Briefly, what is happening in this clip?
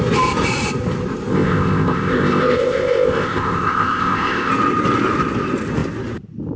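Electric trolley car rolling past close by, its steel wheels clicking over the rail joints, with a few brief higher tones among the running noise.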